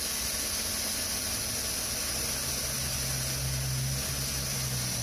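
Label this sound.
car engine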